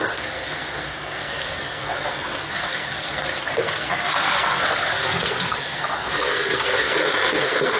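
Kitchen tap running into a plastic basin in a stainless steel sink while red chillies are rinsed and rubbed by hand, water splashing and spilling over into the sink. The rush of water gets louder about two-thirds of the way through.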